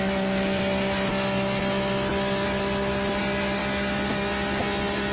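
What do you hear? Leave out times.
Ferrari 275 GTB V12 engine running hard through the streets.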